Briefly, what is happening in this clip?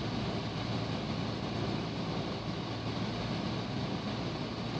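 Piper PA-28 Cherokee's piston engine and propeller droning steadily, heard inside the cabin together with the rush of air, as the aircraft comes down over the runway and rolls along it after landing.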